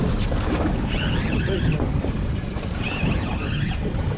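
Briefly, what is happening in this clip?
Wind rumbling across the microphone, with sea water washing against a boat's hull.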